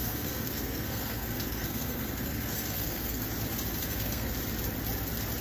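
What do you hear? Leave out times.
Steady sizzle of food frying on a propane Blackstone flat-top griddle, an even hiss with faint crackle and a low hum underneath.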